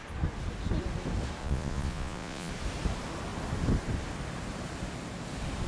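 Ocean waves breaking against the shore below, with wind gusting over the microphone in uneven low rumbles.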